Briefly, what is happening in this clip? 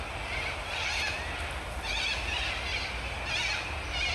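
Birds calling in the tree canopy: many short, high calls, one after another, over a steady low rumble.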